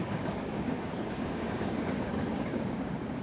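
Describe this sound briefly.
Electric locomotive hauling an express of LHB coaches, passing at speed.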